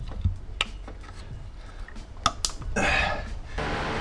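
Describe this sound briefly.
Nissan RB26 twin-turbo straight-six being started for the first time on a newly installed Haltech Elite ECU. After a few scattered clicks and knocks there is a short whirr.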